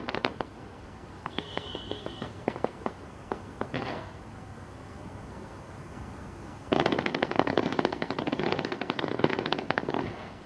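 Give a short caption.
Fireworks display.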